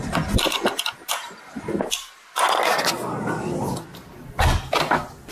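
Clicks and knocks of an aluminium window sash and its hardware being handled, with a louder clatter just after two and a half seconds in as the sash is swung open and another knock about four and a half seconds in.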